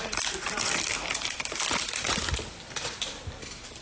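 Foil wrapper of a Panini Prizm football card pack crinkling and crackling as it is peeled open by hand, with clicks from the cards inside. The crackling dies away about two and a half seconds in, leaving only faint handling.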